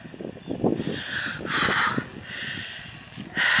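A person breathing close to the microphone, two soft audible breaths about two seconds apart, over a low rustle of wind and handling on the mic.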